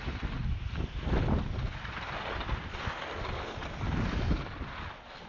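Strong gusting wind buffeting the microphone: a loud, uneven low rumble with a hiss over it, easing briefly near the end.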